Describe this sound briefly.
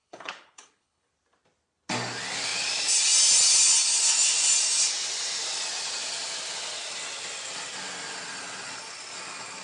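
A table saw: a short stretch of it running cuts off abruptly, a couple of light knocks follow.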